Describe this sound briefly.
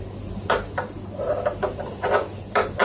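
Hollow plastic toy figures handled, knocked together and set down on a hard tabletop: a string of clicks and clacks.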